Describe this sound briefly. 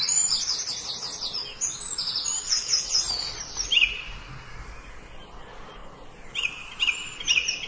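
Several songbirds singing and chirping in overlapping phrases of high, quickly repeated notes and short trills, over a faint steady background hiss.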